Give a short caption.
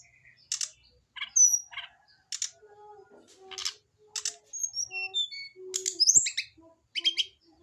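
Brown-chested jungle flycatcher singing: a long, rapid run of short, sharp high chirps and clicking notes.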